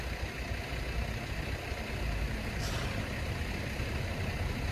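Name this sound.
traffic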